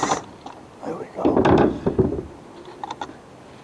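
Hands handling the light bar's wiring close to the microphone: rustling and scraping, with a louder burst about halfway and a few small clicks later.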